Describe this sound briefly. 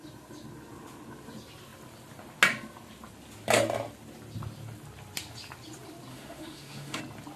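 Glass pot lid and metal kitchen utensils clattering.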